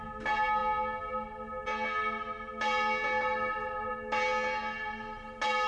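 Church bell ringing: a strike about every second and a half, five in all, each stroke ringing on into the next over a steady low hum.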